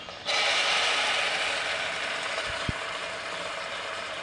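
Loud sizzle and crackle as hot caramelized sugar is poured into simmering milk and paneer, starting suddenly about half a second in and slowly fading, with a light knock about three seconds in.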